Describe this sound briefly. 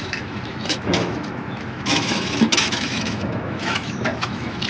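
Bricklaying work at close range: a trowel scraping mortar and tapping against brick as the top course of bricks is filled in. There are several short scrapes and many sharp taps and clinks.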